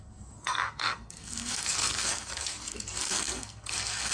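Glass clinks sharply twice about a second in as a glass storage jar with a bamboo lid is handled and set down. Packing paper then crinkles and rustles steadily as a wrapped jar is unwrapped.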